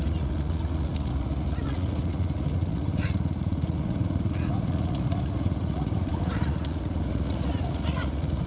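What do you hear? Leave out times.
Steady drone of several motorcycle engines running close behind racing bullock carts, with men's shouts breaking in now and then.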